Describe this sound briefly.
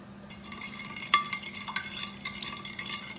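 A spoon stirring a soy sauce marinade in a glass dish, clinking against the glass.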